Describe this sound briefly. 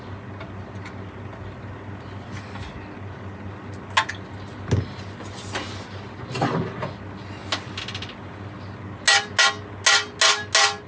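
Saxophone repair bench work: scattered clicks and knocks of tools on the instrument over a steady low hum.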